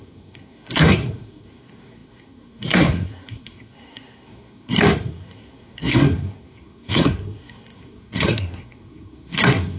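Small screwdriver scraping between the copper commutator segments of a GM starter armature: about ten short scraping strokes, roughly one a second. This cleans out the slots so that neighbouring segments are not touching.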